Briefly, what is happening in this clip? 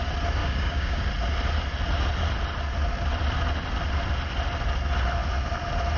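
Motorcycle riding along a road, its engine running under a heavy low wind rumble on the camera microphone.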